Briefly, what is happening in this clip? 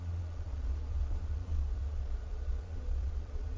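Graham Brothers elevator, modernised by Magnusson.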